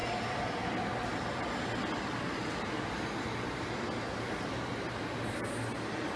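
CNR series 4000 metro train pulling out of an underground station platform. Its running noise is steady, with a low steady hum, and there is a brief high hiss about five and a half seconds in.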